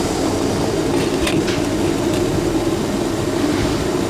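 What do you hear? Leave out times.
Steady rushing of a stainless-steel steamer pot heating on a gas burner, with a few short metal clinks as leaf-wrapped parcels are set on the steamer tray and the lid goes back on.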